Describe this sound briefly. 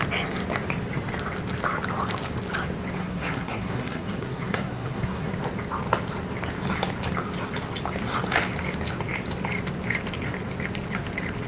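A cat chewing raw chicken leg and thigh pieces with the bone and skin on: an irregular run of crunches and clicks as its teeth work through meat and bone.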